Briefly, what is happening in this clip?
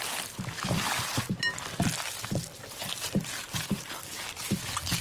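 Cookware being handled during cooking.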